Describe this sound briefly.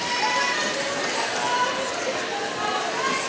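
A large gym hall full of overlapping distant voices from skaters and spectators, with the rolling of quad roller skates on the wooden floor underneath.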